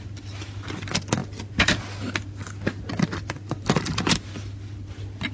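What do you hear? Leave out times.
Handling noise from a plastic DVD case being tapped, opened and handled: a scatter of sharp clicks and knocks.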